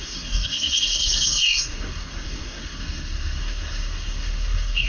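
A wild animal's high, fast-pulsing call. It runs for about a second and a half from about half a second in, ending in a downward slur, and starts again near the end.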